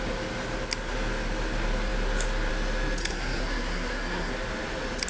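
Computer mouse clicking five times, single sharp clicks a second or two apart, over a steady low hum and hiss.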